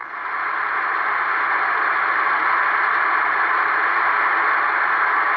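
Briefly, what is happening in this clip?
Cherokee CBS-1000 CB base station receiving on 27.285 MHz AM.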